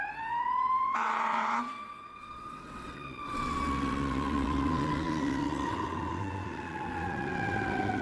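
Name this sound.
fire engine siren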